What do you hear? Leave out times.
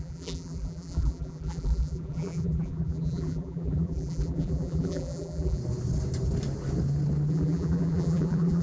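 Tram running, heard from inside the car: a steady rumble with scattered knocks and rattles from the car over the rails.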